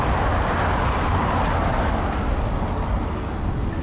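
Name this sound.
car traffic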